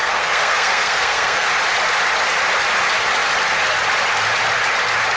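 Audience applauding steadily, dense even clapping welcoming an inductee to the podium.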